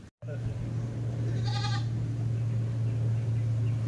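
A goat bleats once, briefly, about two seconds in, over a steady low hum.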